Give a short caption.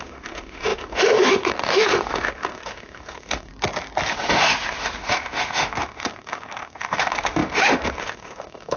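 Zipper on a hard-shell zippered pencil case being pulled open in several scratchy runs.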